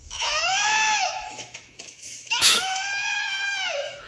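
A man screaming "Ah!" twice, two long high-pitched yells, the second starting about two and a half seconds in, heard from the played video's audio.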